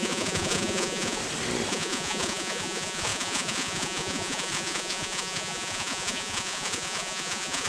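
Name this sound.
rain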